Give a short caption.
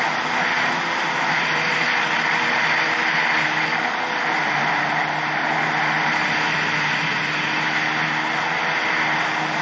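Yamaha SuperJet stand-up jet ski's two-stroke engine running under throttle.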